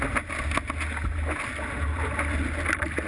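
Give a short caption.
Water rushing and splashing around a surfboard's nose as it rides broken whitewater, with wind and water buffeting the microphone as a low rumble.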